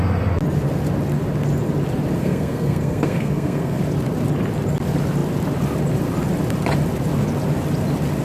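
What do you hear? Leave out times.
Steady outdoor background noise on a phone microphone.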